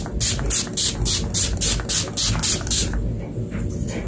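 Gerard Cosmetics Slay All Day setting spray, a pump-action fine-mist bottle, sprayed onto the face in a quick run of about a dozen short hissing pumps, roughly four a second, stopping about three seconds in.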